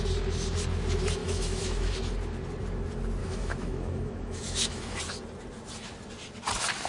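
Sheets of paper rustling as a document's pages are handled and turned: a few short rustles in the second half, over a low steady hum that fades away.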